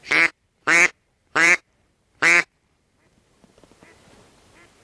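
Duck quacking: four loud, short quacks in the first two and a half seconds, each about a fifth of a second long and spaced roughly half a second to a second apart.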